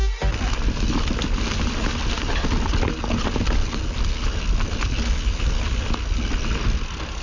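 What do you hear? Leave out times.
Mountain bike being ridden over rough trail: a continuous rush of tyre and wind noise with low rumble, broken by sharp knocks and rattles from the bike as it hits bumps.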